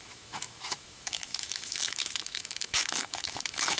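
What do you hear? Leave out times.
Plastic wrapper of a Topps Gypsy Queen baseball card pack crinkling and tearing as it is opened by hand. A few light crackles come first.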